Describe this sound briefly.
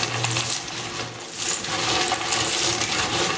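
A heap of Ashura fakia (roasted chickpeas, peanuts and small sugar candies) being stirred by hand in a large glazed clay dish: a continuous dense rattle and clatter of small hard pieces against each other and the dish.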